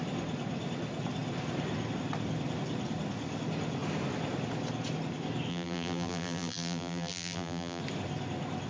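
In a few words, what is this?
caged bird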